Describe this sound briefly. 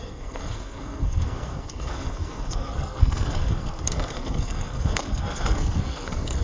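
Mountain bike riding fast down a dry dirt and gravel trail: tyres rolling and crunching over loose stones, the bike rattling and knocking over bumps, with wind buffeting the microphone.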